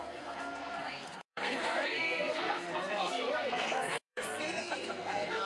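Chatter of a crowd of people talking at once in a hall, with several overlapping voices. The sound drops out completely twice, briefly, about a third and three quarters of the way through.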